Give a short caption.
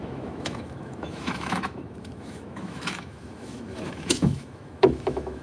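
White plastic bags rustling as clothing is stuffed into them and loaded into a car, with several sharp knocks and thumps scattered through.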